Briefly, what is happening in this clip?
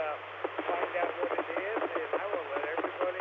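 An amateur radio operator's voice received over the club's FM repeater, sounding thin and narrow like radio audio, with a faint steady low tone around 100 Hz underneath, the repeater's sub-audible CTCSS tone.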